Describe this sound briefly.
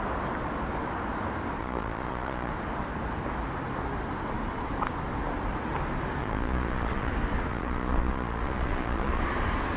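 City street traffic.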